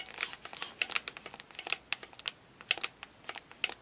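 Irregular plastic clicks and rustles from a hand-held pistol-grip RC transmitter as its controls are worked close by, with no steady motor sound.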